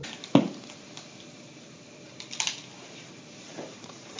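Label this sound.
knocks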